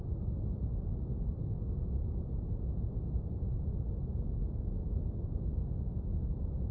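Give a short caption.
Sci-fi spaceship cockpit ambience: a steady, deep rumbling hum like brown noise, with a few faint thin high tones held above it.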